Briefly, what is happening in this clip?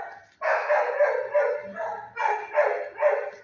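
Shelter dogs barking in the kennels.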